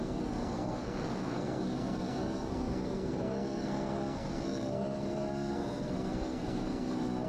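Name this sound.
motorcycle engine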